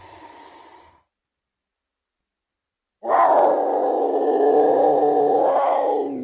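Cougar (mountain lion) calling. A brief faint sound comes first, then after a pause a loud call of about three seconds, which falls in pitch near the end into a quieter, lower drawn-out tone.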